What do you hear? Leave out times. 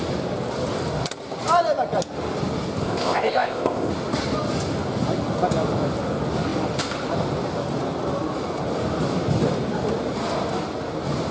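Foosball play on a Bonzini table: sharp, irregular knocks and clacks of the ball against the plastic players, the table walls and the rods, over a steady murmur of indistinct voices in a hall.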